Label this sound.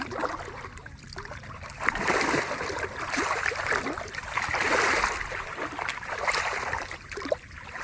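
water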